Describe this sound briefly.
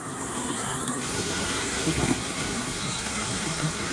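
Eurocopter AS350 B2 Esquilo helicopter running at flight power: steady rotor noise and the whine of its single turboshaft engine as it passes low overhead and climbs away after takeoff.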